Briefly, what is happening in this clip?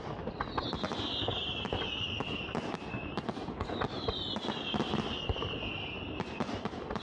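Fireworks display.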